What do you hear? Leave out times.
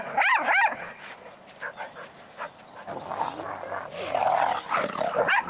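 A Newfoundland and an Old English Sheepdog play-fighting.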